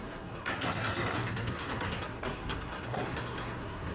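Chalk writing on a blackboard: a quick, uneven run of taps and scratches as the chalk strikes and drags across the board, starting well under a second in and stopping shortly before the end.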